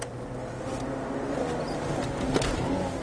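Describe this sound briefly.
Competition car's engine heard from inside the cabin, running steadily at speed along a straight, over road and wind noise.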